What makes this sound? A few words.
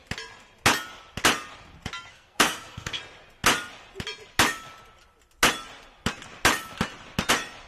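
gunshots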